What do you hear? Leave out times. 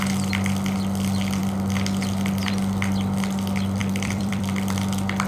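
Electric water pump running with a steady hum while a hose sprays water onto a window air conditioner, with scattered splashing and spattering of water against the unit and wall.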